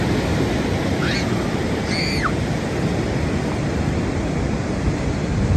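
Steady rush of ocean surf with wind noise. A bird gives two short gliding calls about one and two seconds in.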